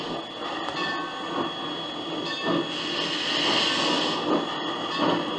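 Steam locomotive #15, an ex-Rahway Valley 2-8-0 Consolidation, working with exhaust chuffs over a steady steam hiss, with a louder chuff near the end. The sound comes from an old phonograph record.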